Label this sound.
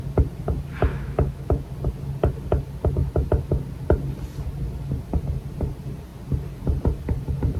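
tapping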